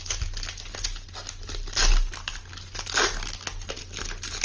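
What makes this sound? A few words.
foil wrapper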